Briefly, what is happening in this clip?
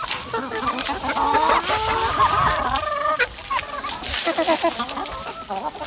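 A flock of free-range hens clucking.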